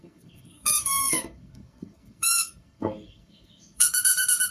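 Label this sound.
squeaky toy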